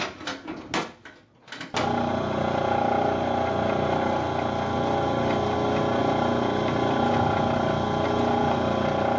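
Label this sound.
milling machine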